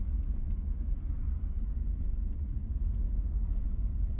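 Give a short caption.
A car driving along a road.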